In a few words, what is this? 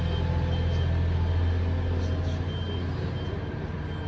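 reversing alarm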